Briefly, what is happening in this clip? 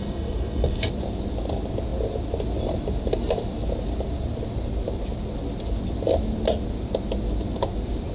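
Thin metal pry tool working along the seam of a plastic portable speaker housing: small scattered clicks and scrapes of metal on plastic.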